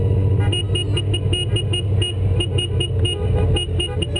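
Motorcycle engine running steadily at parade pace, under a quick run of short, high beeps or toots, about five a second, that start about a second in.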